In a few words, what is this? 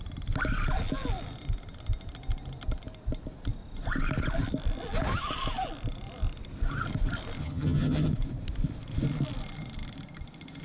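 fishing reel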